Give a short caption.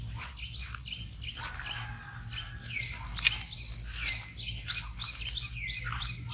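Birds chirping over and over with short, falling calls, several overlapping. A soft rustle of footsteps through grass comes and goes.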